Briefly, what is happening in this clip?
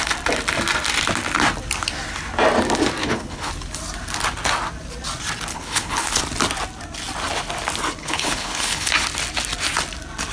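A padded bubble mailer crinkling and rustling as it is handled, slit along its edge with a box cutter and pulled open.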